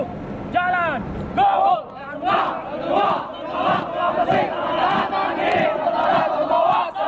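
Cadets' group yell: a single voice shouts a few drawn-out calls, then the whole squad joins in a loud shouted chant in unison for about five seconds, cutting off abruptly near the end.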